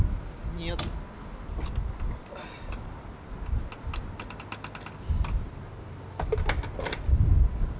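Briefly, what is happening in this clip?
Wind buffeting the microphone in uneven low gusts.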